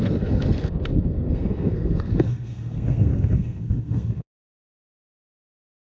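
Wind buffeting the microphone, a low rumbling noise broken by a few sharp knocks, which cuts off abruptly to silence about four and a half seconds in.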